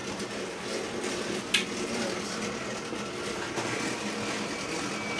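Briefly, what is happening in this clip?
Steady background hum and hiss.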